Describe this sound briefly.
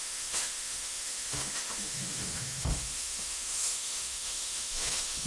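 Food sizzling steadily in a frying pan.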